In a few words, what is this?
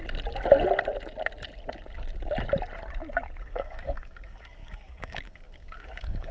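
water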